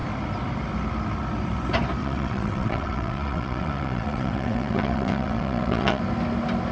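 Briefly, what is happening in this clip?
Bobcat E50 mini excavator's diesel engine running under hydraulic load.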